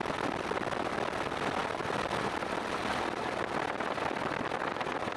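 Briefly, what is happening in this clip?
Steady, unbroken rushing noise of a helicopter in flight, heard from aboard it.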